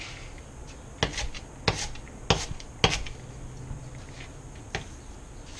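Chef's knife slicing red cabbage on a plastic cutting board: a string of short, sharp knife strikes against the board, starting about a second in and coming about once every half second to second.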